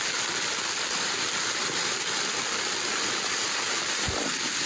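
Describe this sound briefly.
Heavy rain pouring steadily onto a waterlogged street.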